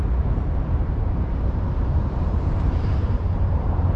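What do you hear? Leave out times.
Road noise of a car driving on a motorway.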